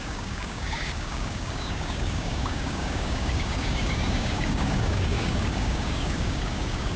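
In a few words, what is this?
water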